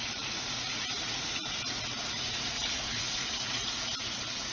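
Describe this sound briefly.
Pork chops sizzling in a nonstick frying pan, a steady hiss, with a few light taps as barbecue sauce is brushed and squeezed onto them.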